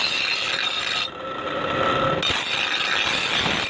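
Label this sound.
bench grinder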